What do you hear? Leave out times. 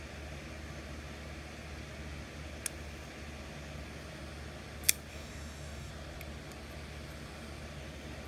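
Ray Laconico Jasmine folding knife being handled and worked open and shut, giving a few sharp, separate clicks over a steady low machine hum.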